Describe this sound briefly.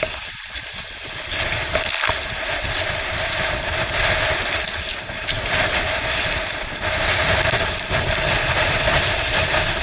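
Wind and water rushing steadily past a Hobie Adventure Island sailing kayak running through choppy water, over a steady hum.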